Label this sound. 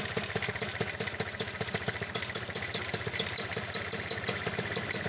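paramotor engine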